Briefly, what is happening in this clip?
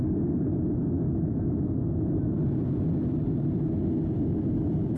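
Steady cabin noise of a Boeing 757-200 in its climb after takeoff: the engines and rushing air make an even, low rumble that holds at one level throughout.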